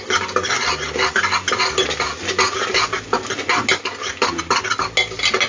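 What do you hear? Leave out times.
Steel ladle stirring and scraping a sizzling onion-tomato masala in an aluminium pressure cooker.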